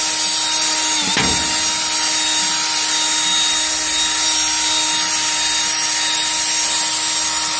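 Cordless drill running with a nylon scrubber brush on its chuck: a steady motor whine over a rushing, rubbing hiss. A sharp knock comes about one and a half seconds in, and the motor pitch dips for a moment with it.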